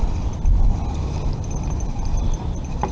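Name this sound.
wind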